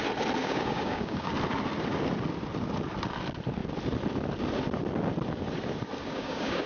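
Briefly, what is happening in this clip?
Wind rushing over the camera microphone while riding a snowboard downhill, with the board sliding and scraping over the packed snow.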